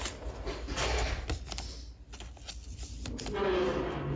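Pokémon trading cards being handled: soft rustling of card stock with a few light clicks as a card is slid between the fingers.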